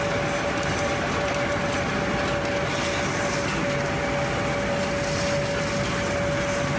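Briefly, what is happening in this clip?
Wood pellet mills running with a loud, steady drone and one even tone, over a constant crackle of freshly pressed wood pellets dropping onto a conveyor belt.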